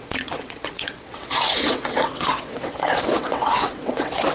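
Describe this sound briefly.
Chewing and crunching of deep-fried shrimp toast (menbosha): a steady run of crisp crunches.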